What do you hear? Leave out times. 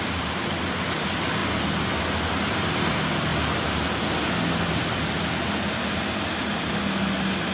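Steady rushing of a small stream's water tumbling over rocks.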